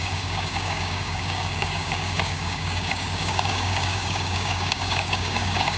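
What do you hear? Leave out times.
Diesel-powered Wubota sugarcane combine harvester running steadily as it cuts cane and chops and elevates it into a cane truck, the truck's engine running alongside. A constant low hum under a broad mechanical din that grows gradually louder as the machines approach.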